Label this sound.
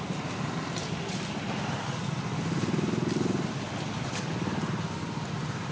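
vehicle engine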